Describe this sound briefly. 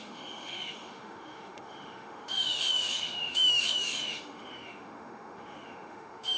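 Small birds giving harsh, high-pitched calls in short bursts, over and over with brief gaps. These are the alarm calls of birds mobbing a perched owl.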